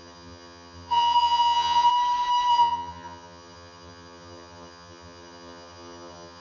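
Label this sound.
steam whistle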